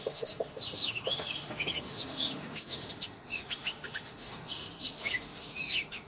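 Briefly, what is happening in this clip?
Oriental magpie-robin singing: a long, varied run of quick whistled and chattering notes.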